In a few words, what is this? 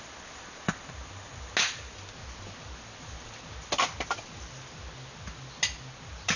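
coconut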